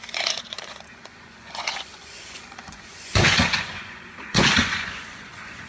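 Two loud gunshots from elsewhere on the range, a little over a second apart, each with a short boom of echo. Before them come two softer clicks from the percussion revolver being handled while it is loaded.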